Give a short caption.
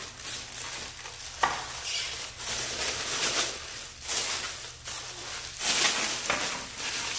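A clear plastic bag crinkling and rustling as gloved hands pull an electric space heater out of it.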